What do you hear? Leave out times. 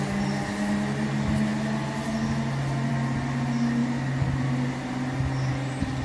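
Electric multiple unit pulling away from the platform: a steady electric hum, its higher tones rising gently in pitch as the train accelerates off.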